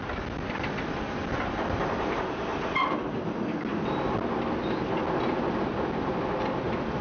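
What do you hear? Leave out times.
Continuous mechanical rumble of engines, with a faint steady whine and scattered short knocks and clanks.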